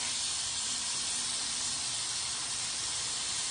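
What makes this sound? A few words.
refrigerant leak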